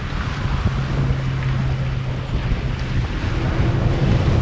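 A sportfishing boat's engines running with a steady low hum, under wind buffeting the microphone and the rush of the churning wake behind the stern.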